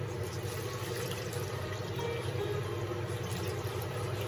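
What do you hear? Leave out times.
Water poured from a jug into a stainless steel wok, splashing on the metal, over a steady low mechanical hum.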